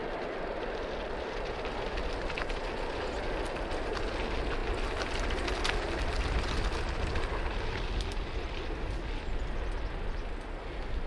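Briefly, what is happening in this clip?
Rushing, rumbling wind noise on the camera microphone and bike tyres rolling over a dry dirt trail.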